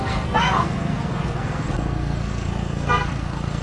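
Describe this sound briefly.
Roadside street ambience: a steady rumble of passing traffic under people's voices talking nearby.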